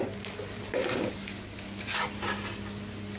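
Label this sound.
peeler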